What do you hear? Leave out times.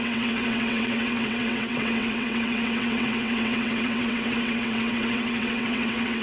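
Sawmill band saw running and cutting through timber as logs are fed across its table.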